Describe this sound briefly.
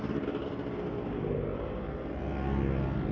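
A long line of motor scooters riding past one after another, their small engines swelling and fading and sliding in pitch as each one goes by.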